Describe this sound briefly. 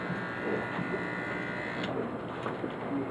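Corded electric hair clippers buzzing steadily as they cut the short side hair of a mannequin head.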